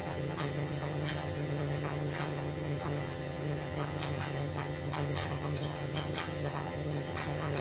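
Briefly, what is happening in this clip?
Candy Grand'O Vita washing machine tumbling a wet load during the wash: a steady motor hum with irregular clicks as the laundry turns and drops in the drum.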